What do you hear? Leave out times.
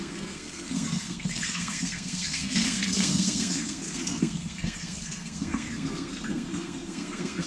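Kitchen tap running into the sink in two long spells.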